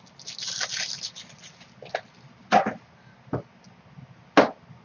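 Handling noise at a tabletop: a brief rustle about half a second in, then several separate sharp taps and knocks.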